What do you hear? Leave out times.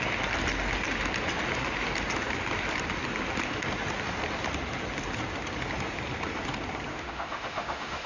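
Model coal train running on model railway track: a rapid, even clicking clatter of the wagons' metal wheels over the rail joints.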